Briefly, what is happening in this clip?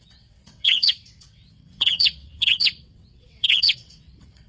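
A caged prenjak calling: a long series of short, sharp chirps, some single and some in quick runs of three or four.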